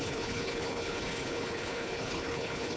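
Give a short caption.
Combine harvester running steadily while cutting soybeans, heard from inside the cab: an even machinery drone with one steady high hum.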